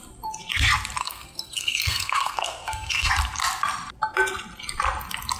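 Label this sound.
sizzling oil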